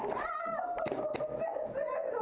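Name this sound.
paintball marker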